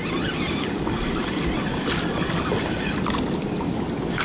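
Steady low rushing noise, with a few faint clicks and a brief louder rustle near the end.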